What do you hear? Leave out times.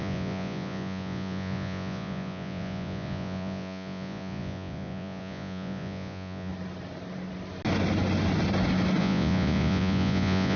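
Rice combine harvester's diesel engine running at a steady, unchanging pitch as it cuts rice.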